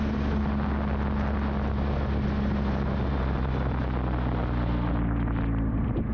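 Motorcycle engine running steadily at cruising speed under heavy wind rush on the microphone. The wind noise and engine note ease near the end.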